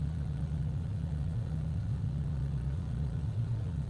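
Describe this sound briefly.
Car engine idling steadily with a low, even hum.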